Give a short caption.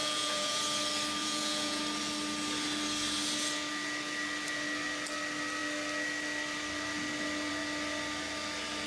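Two spindles of a twin-head CNC router running while their bits cut grooves in a board: a steady whine of several tones over the noise of the cutting.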